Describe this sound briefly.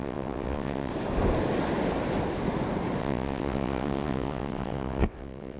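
Surf washing and breaking over a rocky shoreline, with wind buffeting the microphone.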